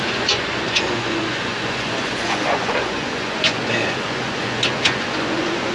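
About five sharp clicks and light knocks of a power steering cooler being pressed into its plastic retaining clips, over a steady hum.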